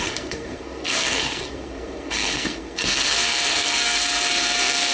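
A cordless driver running at the CNC's drag-chain cable stays: short rattling handling noises in the first few seconds, then a steady motor whine for about three seconds from about three seconds in.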